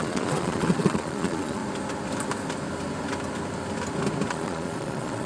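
Vehicle engine running and tyres rolling over a rough gravel road, heard from inside the vehicle, with scattered light clicks from the road surface.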